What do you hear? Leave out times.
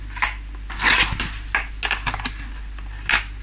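Hard plastic toy pieces of a Playmobil Dragons figure clicking and rustling as they are handled with chainmail gloves, in short scattered bursts.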